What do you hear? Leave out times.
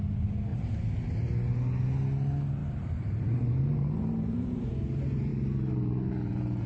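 Cars driving past with their engines and exhausts running loudly.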